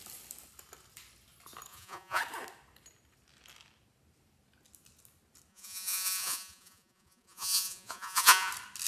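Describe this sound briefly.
Bursts of rustling, crunching noise from things being handled and poured into trays of slime, among them small green beads.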